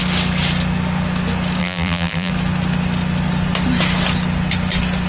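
Aluminium-foil packets lifted off a charcoal grill grate and set down on a baking sheet, a few scattered light clicks and crinkles, over a steady low hum.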